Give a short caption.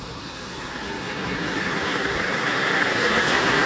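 A train of passenger coaches rolling past close by.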